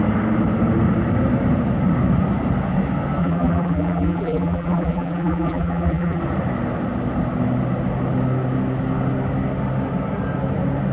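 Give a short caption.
Low engine hum of passing motor traffic, its pitch drifting slowly, over a steady background noise.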